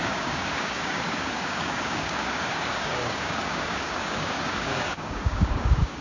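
River water running over rocks: a steady rushing hiss that cuts off suddenly about five seconds in. It is followed by a few low thumps.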